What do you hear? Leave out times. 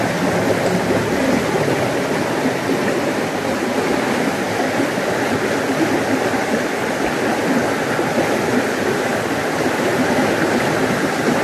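Steady rush of running stream water, an even noise that holds without breaks.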